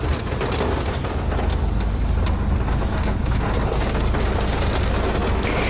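Steady background noise, a low rumble with a faint hiss and a few soft ticks.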